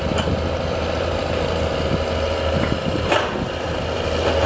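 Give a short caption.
Hyundai hydraulic excavator's diesel engine running steadily as it loads soil into a steel-bodied dump truck.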